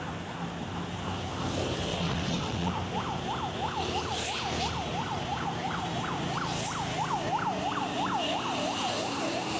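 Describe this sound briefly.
Fire trucks in a convoy driving past with their heavy engines running.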